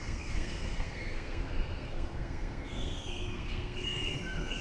Soundscapes > Urban
250729 175213 PH Hundreds of flying foxes
Hundreds of flying foxes (probably ‘acerodon jubatus’) at Puerto Galera. (take 1) I made this recording at dusk, in Puerto Galera (Oriental Mindoro, Philippines) while hundreds (maybe thousands ?) flying foxes were screaming and ready to fly. In the background, one can hear the hum from the town, and some human voices. Recorded in July 2025 with a Zoom H5studio (built-in XY microphones). Fade in/out applied in Audacity.
bat, bats, field-recording, suburban